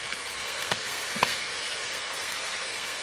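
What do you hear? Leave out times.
Jute leaves frying in oil in a metal wok, a steady sizzling hiss.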